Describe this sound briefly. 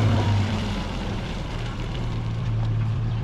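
Pickup truck engine running as it drives on a gravel road.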